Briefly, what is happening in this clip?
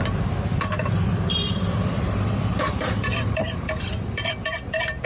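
Metal spoon scraping and clinking against a frying pan as thick egg bhurji curry is scooped out, with many sharp clinks, some ringing briefly. A steady low rumble of road traffic runs underneath.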